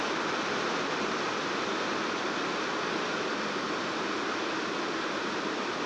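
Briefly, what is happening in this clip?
Steady rushing roar of a subway station.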